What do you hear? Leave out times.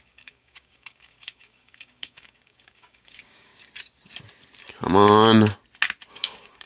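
Light, scattered clicks and taps of hard plastic parts as a Transformers Kingdom Rhinox action figure is twisted and snapped through its transformation by hand.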